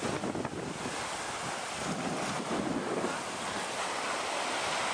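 Sea surf washing onto a beach in a steady hiss, with wind buffeting the microphone.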